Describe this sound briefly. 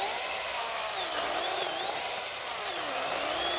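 Oregon PowerNow 40-volt battery chainsaw cutting into a small tree trunk. Its electric motor whines high, the pitch dipping and recovering as the chain bites into the wood.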